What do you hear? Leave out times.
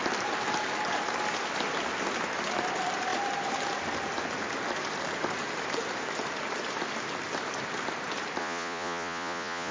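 Concert audience applauding steadily.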